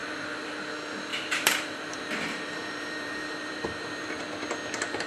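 Steady electrical hum, with a couple of sharp clicks about one and a half seconds in and a run of small ticks near the end as the phone and its partly lifted screen are handled in a metal screen-separator clamp.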